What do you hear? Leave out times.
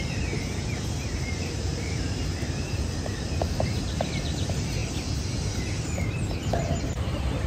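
Birds chirping, many short scattered calls over a steady low background noise.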